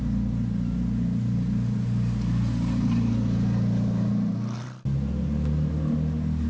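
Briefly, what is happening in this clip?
Engine of a bare-frame GT40 replica chassis being driven hard, its pitch rising and falling again and again as it accelerates and lifts off.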